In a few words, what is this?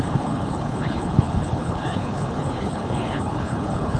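crowd voices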